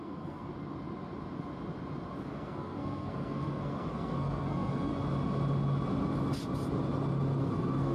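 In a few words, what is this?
freight train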